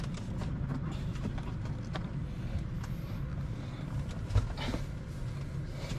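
Low steady rumble inside a parked car's cabin, with scattered light clicks and one sharp thump about two-thirds of the way through.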